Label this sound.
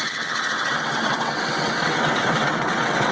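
lathe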